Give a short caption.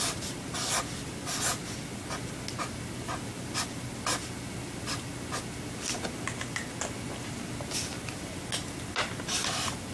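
Marker pen scratching across paper in short, irregular strokes, writing out numbers.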